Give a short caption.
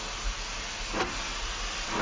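Steam locomotive pulling away.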